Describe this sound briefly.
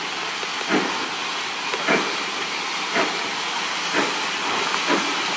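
SNCF 241 P 17 steam locomotive, a 4-8-2, pulling away with a train: exhaust chuffs over a steady steam hiss.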